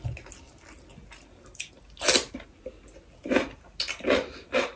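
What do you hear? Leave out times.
Close-miked eating sounds: fingers squishing rice and dal together on a plate.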